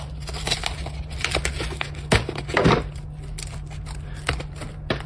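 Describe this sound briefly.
Clear adhesive tape being peeled and pulled off the green paper wrapped around a LiFePO4 battery's cell pack: irregular crackling and tearing.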